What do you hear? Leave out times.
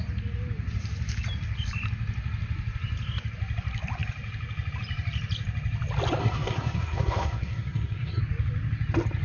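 Steady low hum of a running engine.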